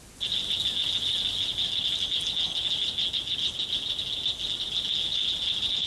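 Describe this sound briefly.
Night chorus at the pond edge.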